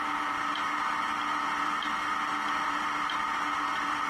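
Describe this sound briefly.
DCC sound decoder in a Hornby Eurostar model playing recorded Eurostar standstill sounds through its small speaker: a steady mechanical hum.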